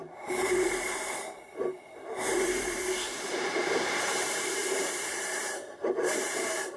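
Homemade ethanol and gaseous-oxygen rocket engine hissing in three spurts: a short one, a long one of about three seconds, then a brief last one. It gives only a weak, fluctuating thrust.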